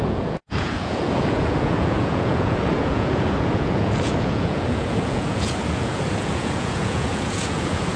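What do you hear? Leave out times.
Steady rush of river water running over a stony bed.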